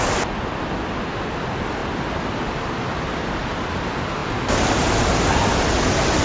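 Steady rushing water of a mountain stream and waterfalls. The rush turns duller and more muffled from about half a second in until about four and a half seconds in.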